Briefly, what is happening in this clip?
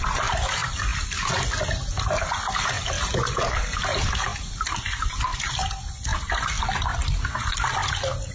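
Water splashing and sloshing in a sink basin as hands scrub a young monkey's wet fur.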